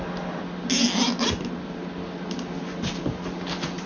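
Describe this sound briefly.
Hands handling small plastic parts and packaging on a tabletop.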